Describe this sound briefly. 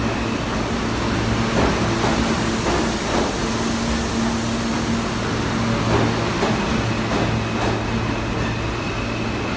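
R160 subway train pulling out of the station and running past, with a steady low motor hum and repeated clicks of the wheels over the rail joints.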